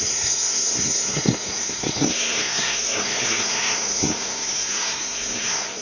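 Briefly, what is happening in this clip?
Radio-controlled model helicopter in flight: a steady motor and rotor whine.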